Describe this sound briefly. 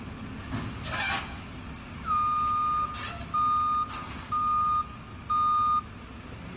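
Mack front-loader garbage truck running.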